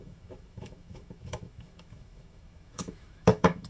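Small scattered clicks and ticks of a precision screwdriver and plastic parts on a small action camera's housing, then a few sharp clicks about three seconds in, as the metal screwdriver is laid down on the tabletop.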